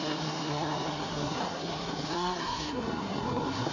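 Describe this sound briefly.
New Holland L225 skid steer's diesel engine running under load as it works a tree stump, its pitch rising and falling.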